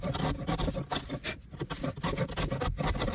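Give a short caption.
Hammer and chisel knocking out the waste between saw kerfs in a larch beam to cut a notch.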